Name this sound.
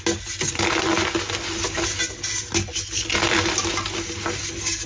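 gym chalk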